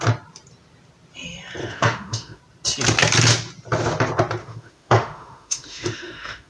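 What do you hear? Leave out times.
A tarot deck being riffle-shuffled by hand, its cards flicking together in several quick rattling flurries with short pauses between.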